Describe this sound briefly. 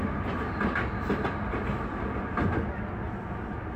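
Hankyu Kyoto Line electric train running on the track, heard from inside the driver's cab. A steady running rumble is broken several times by the clickety-clack of wheels going over rail joints and points.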